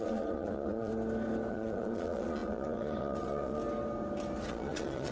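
A steady droning hum made of several held tones, with a few faint clicks scattered through it.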